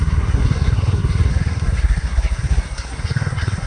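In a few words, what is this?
bird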